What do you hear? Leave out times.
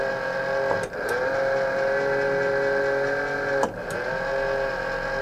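Tiny electric motor and gearing of an N scale model road roller whining steadily.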